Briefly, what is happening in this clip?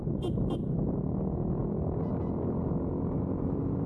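Riding a motorcycle on the road.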